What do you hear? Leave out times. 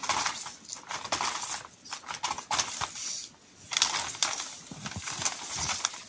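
Plastic sheeting crinkling and rustling as it is pulled and bunched by hand, in faint irregular bursts with sharp crackles.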